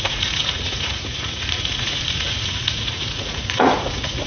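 Sliced bell peppers and onion sizzling steadily in olive oil in a very hot cast iron skillet. A sharp knock a little before the end is the loudest sound, with a lighter knock just after it.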